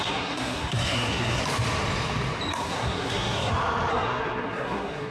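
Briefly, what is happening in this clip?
Badminton rally in a large echoing sports hall.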